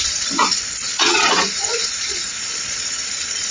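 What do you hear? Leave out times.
Chopped onions frying in hot oil in a metal kadai, sizzling, while a steel spatula scrapes and knocks against the pan as they are stirred.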